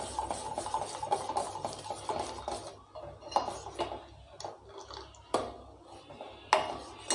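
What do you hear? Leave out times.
Steel spoon stirring and scraping around a small stainless steel pan of thick, boiling sugar syrup.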